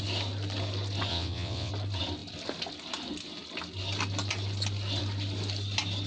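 A hand beating thick gram-flour batter in a steel bowl: wet squelching and slapping with many quick clicks. A low steady hum underneath stops a little over one and a half seconds in and comes back about three and a half seconds in.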